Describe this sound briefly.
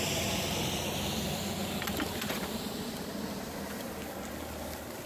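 Steady low engine hum.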